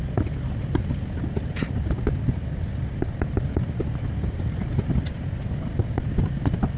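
Aari hook needle punching in and out of fabric while working chain stitch: irregular sharp clicks and taps, sometimes several a second, over a low steady hum.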